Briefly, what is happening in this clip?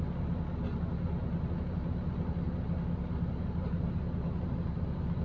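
Steady low rumble of a city bus's engine and running gear, heard from inside the passenger cabin, with a few faint clicks.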